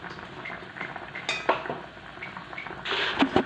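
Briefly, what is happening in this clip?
Braised pork leg simmering and bubbling in a frying pan, with a cooking utensil clinking and scraping against the pan.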